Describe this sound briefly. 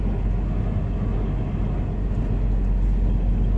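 1988 Mercedes-Benz Unimog's diesel engine running steadily as the truck drives slowly in third gear, heard from inside the cab as a loud, mostly low-pitched drone.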